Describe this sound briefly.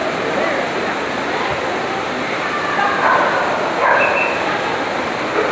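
A dog barking and yipping in short, scattered outbursts while it runs, over steady background noise.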